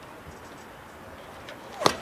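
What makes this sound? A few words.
paddle ball hit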